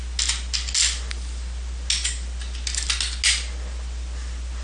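Computer keyboard keys clicking in an irregular run of keystrokes that stops about three and a half seconds in, over a steady low hum.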